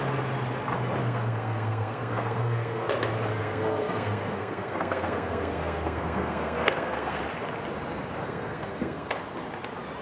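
Steady rumble of city traffic with a low engine hum that drops lower about five and a half seconds in, and a few sharp distant pops.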